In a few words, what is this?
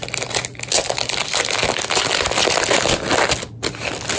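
plastic bag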